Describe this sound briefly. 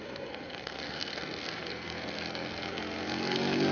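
Wind and road noise over a Buell 1125R motorcycle's V-twin engine at a steady cruise.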